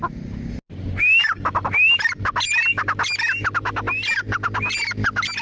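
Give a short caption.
Grey francolin calling over and over.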